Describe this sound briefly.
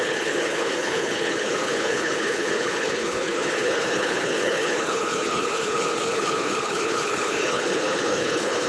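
Hair dryer blowing with a steady, even rush of air while drying a freshly bathed dog's coat.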